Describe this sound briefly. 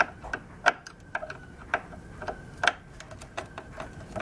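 Irregular clicks and taps of a hand screwdriver backing screws out of a hoverboard's plastic shell, a few sharper clicks standing out among them.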